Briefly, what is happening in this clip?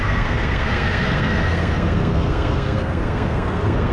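Road traffic passing on a bridge: a steady rumble of vehicle engines and tyres, with single vehicles swelling and fading as they go by.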